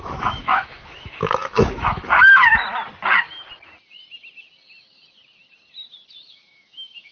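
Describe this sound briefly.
A leopard growling and snarling as it struggles with a smaller animal.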